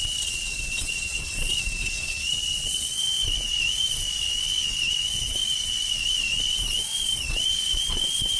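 Dremel rotary tool running at high speed, a steady high-pitched whine that wavers and dips briefly in pitch as its small grinding bit bears on steel, deburring the edge of a drilled hole in square steel tubing.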